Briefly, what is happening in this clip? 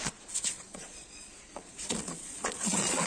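Close rustling, tapping and scraping against the microphone as a young goat kid noses and bumps at the phone.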